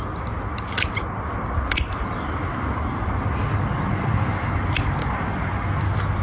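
Spring-loaded shears snipping through a Chinook salmon's gill arches to cut out a set of gills: three sharp clicks, two about a second apart and a third some three seconds later.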